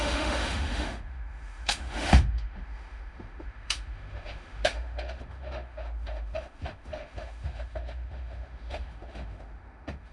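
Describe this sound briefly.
Hands handling the metal seat-base parts with a sharp knock.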